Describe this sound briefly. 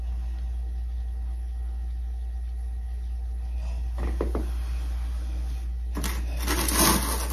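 Hard knocks.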